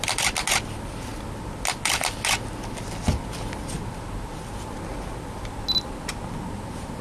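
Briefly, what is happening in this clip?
Canon EOS Kiss camera shutters firing.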